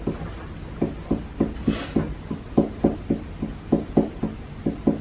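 Felt-tip marker tapping dots onto paper on a wooden table: a run of small taps, sparse at first and getting quicker, to about six a second near the end. A brief soft hiss comes about one and a half seconds in.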